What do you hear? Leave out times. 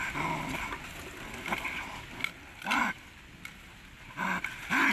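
Dry bamboo leaves and stems rustling and crackling in irregular bursts as a bamboo rat is grabbed and pulled out of a bamboo clump by hand, with short animal cries among the rustling.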